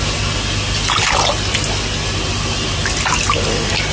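Water splashing and dripping in a shallow basin as a goldfish is handled in it by hand, with a cluster of splashes about a second in and another after three seconds, over a steady background hiss.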